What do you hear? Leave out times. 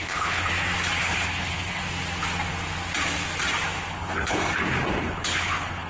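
Chunks of meat sizzling steadily in a hot steel wok over a gas burner.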